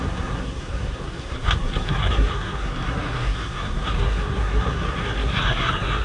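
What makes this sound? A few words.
wind and water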